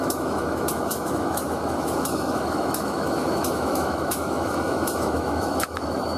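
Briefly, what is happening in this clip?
Canadian Pacific SD40-2 diesel-electric locomotives running as they move slowly along the track, giving a loud, steady engine sound with a low hum. A few short dips in level break it.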